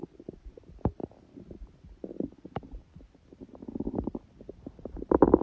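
Hungry stomach growling: irregular gurgles and small pops, swelling about three and a half seconds in and growing loudest near the end.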